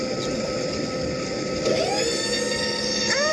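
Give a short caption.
Aircraft jet engine whine, a steady high-pitched hiss and whine that cuts abruptly in and out several times.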